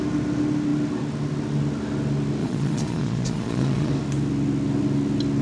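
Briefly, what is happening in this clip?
A steady low machine hum runs throughout.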